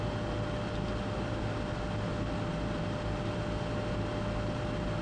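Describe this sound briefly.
Forced-air furnace blower running steadily, pulling air through a month-old pleated air filter: an even rush of air with a low hum and a thin steady whine, and a few faint ticks.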